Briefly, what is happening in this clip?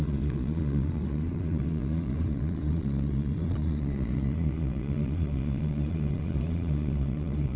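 Steady low rumble of engine and airflow noise heard inside the cabin of a Boeing 737 on approach to land, with its flaps extended.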